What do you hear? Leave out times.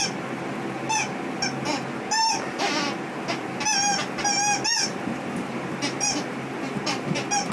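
A rubber squeaky dog toy being chewed by a Labradoodle puppy, squeaking in quick runs of short squeaks at irregular intervals.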